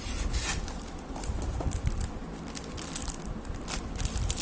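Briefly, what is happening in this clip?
Clear plastic packaging bag crinkling and rustling as it is handled and opened around a phone case.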